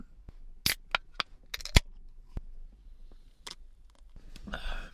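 A can of fizzy herbal tea being opened: a run of sharp clicks and cracks from the pull tab, the loudest about two seconds in. Near the end comes a short sip from the can.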